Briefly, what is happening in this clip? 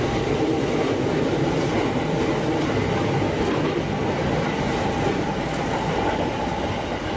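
JR East E231-0 series commuter electric train running at steady speed, heard from inside its front car: continuous wheel-and-rail running noise with wheels clacking over rail joints and a steady whine beneath.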